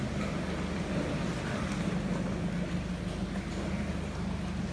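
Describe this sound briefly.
Boat's outboard motor idling steadily, a low even hum.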